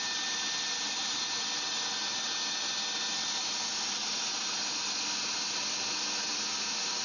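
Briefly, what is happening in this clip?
Dual-spindle CNC router's HSD spindles running at speed while a router bit cuts 5 mm aluminium composite panel (aluminium–polyethylene–aluminium): a steady high spindle whine over a constant hiss of cutting, with no change in pace.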